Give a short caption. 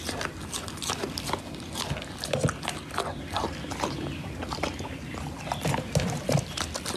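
Dog biting and chewing raw meat and bone.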